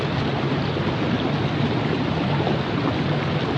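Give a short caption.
The Virgin River flowing: a steady, even rush of moving water.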